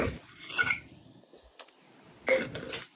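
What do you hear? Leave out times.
Metal spoon clinking and scraping against a glass jar while thick sourdough starter is spooned out into a bowl.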